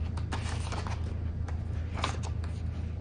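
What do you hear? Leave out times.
Pages of a paperback colouring book of thin print-on-demand paper being turned by hand: a string of faint paper swishes and rustles, over a steady low hum.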